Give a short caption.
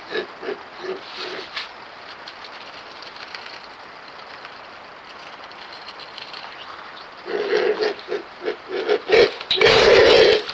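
Black vultures grunting.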